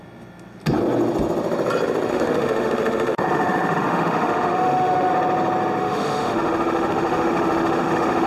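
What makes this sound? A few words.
air compressor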